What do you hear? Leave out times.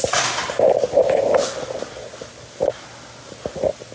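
Hands and tools working wet hair on a mannequin head.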